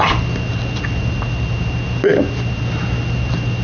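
A man's short laugh, then a second short, sharp vocal burst about two seconds in, over a steady room hum.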